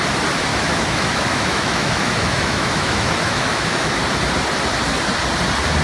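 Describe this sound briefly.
River rapids: whitewater rushing steadily over and between boulders.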